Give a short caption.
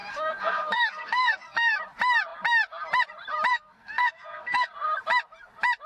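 Snow geese honking in a dense, rapid chorus of high calls.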